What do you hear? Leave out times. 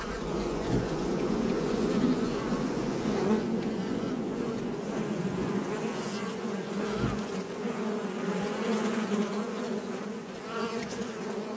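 A dense swarm of honeybees buzzing steadily, many wings together.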